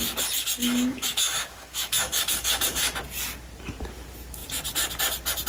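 Sharpie felt-tip marker scribbling back and forth on paper while colouring in: faint, quick scratchy strokes, busiest about one and a half to three and a half seconds in.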